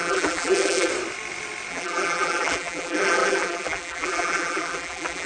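A person breathing audibly close to the microphone, a breath swelling and fading about once a second, with one sharp click about four seconds in.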